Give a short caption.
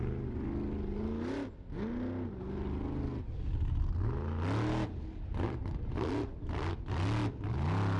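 Monster truck engine revving hard.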